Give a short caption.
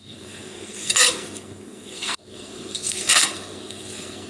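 Smoked duck, onion and chili sizzling in a frying pan as they are stirred.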